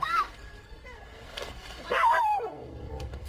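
Children splashing in a shallow canal, with one loud splash about halfway through, mixed with short high-pitched cries.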